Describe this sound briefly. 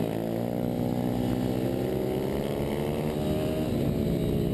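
Single-cylinder four-stroke YX 140 pit bike engine ridden hard, heard close up from on the bike: the revs climb and fall again and again, with short dips where the throttle is shut and gears are changed.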